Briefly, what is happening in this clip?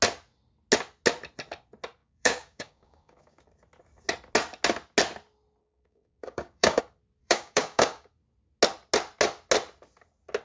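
A hammer tapping the plastic wheel height adjuster of a Dirt Devil Dynamite Plus upright vacuum to knock it back into its seat. The sharp taps come in quick groups of two to four with short pauses between.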